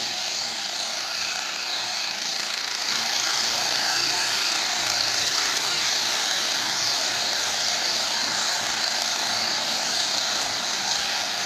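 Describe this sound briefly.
Walk-behind power reaper running as it cuts standing crop: its small engine's steady drone with the rapid clatter of the reciprocating cutter bar.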